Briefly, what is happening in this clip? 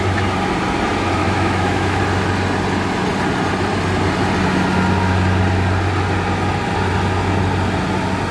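Kubota DC70Plus rice combine harvester running steadily while it cuts and threshes rice: a constant engine drone with the hum of the working machinery.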